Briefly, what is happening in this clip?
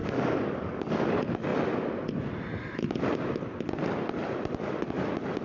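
Class C consumer fireworks going off in rapid succession: bangs of aerial bursts and dense crackling.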